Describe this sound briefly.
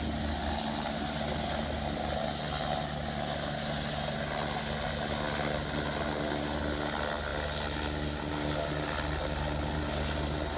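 Medical helicopter lifting off and climbing away overhead, its rotor and turbine engines running at a steady, loud level.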